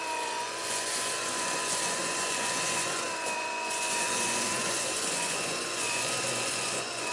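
Milwaukee M18 Fuel cordless brushless string trimmer running on its low 'turtle' speed setting, cutting grass. It makes a steady high whine that wavers slightly in pitch, over the hiss of the spinning line.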